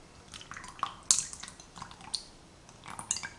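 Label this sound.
pouring liquid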